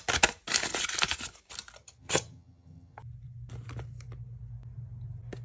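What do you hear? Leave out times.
A paper blind bag being torn open and crumpled by hand: several bursts of tearing and crinkling paper, with sharp handling clicks in between.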